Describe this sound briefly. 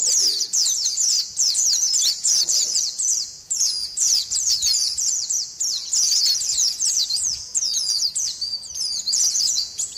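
A flock of white-eyes (pleci) chattering noisily: a dense, unbroken stream of rapid, high, overlapping chirps and twitters from many birds at once.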